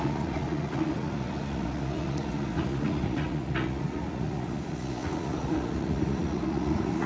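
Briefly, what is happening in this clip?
Volvo long-reach excavator's diesel engine running steadily while it works its arm.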